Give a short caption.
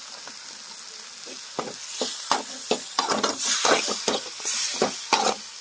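Metal spatula stirring and scraping liver and gongura fry around a metal pan over the heat, mixing in masala powder, with a light sizzle underneath.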